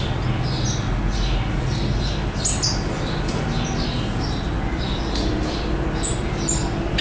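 Small cage birds chirping with short, scattered call notes, a few each second, with a couple of sharper, higher notes about two and a half and six and a half seconds in, over a faint low steady hum.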